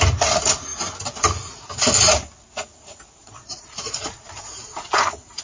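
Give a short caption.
Kittens scuffling on a wooden floor: scattered light taps and scratches from paws and claws.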